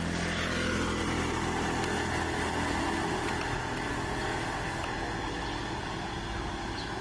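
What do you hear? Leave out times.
A motor vehicle passing by.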